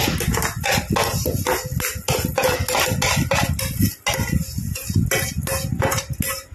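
Steel spoon scraping and clinking against a stainless-steel bowl as granulated sugar is spooned out into another steel container, with irregular clinks several times a second.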